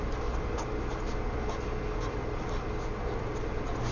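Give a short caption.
Felt-tip pen writing on paper: faint, irregular scratchy strokes as the words are written out.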